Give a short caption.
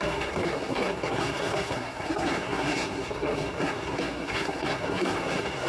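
Passenger train rolling along, wheels clicking irregularly over the rail joints.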